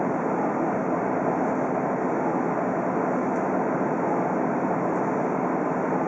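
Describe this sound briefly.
Diesel railcar standing at a station with its engine idling, heard from inside the passenger cabin as a steady hum.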